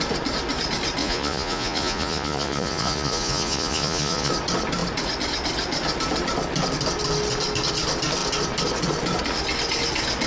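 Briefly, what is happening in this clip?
Wire whisk beating an egg custard base in a stainless steel bowl set over a hot water bath: steady, rapid clicking and scraping of metal wires against the metal bowl.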